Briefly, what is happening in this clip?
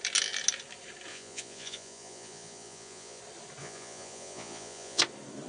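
Light handling rustles and small clicks as the lure is fitted into its holder.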